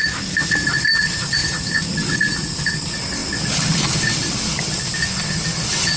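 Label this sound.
dog bell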